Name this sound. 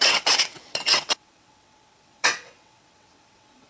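rotary tool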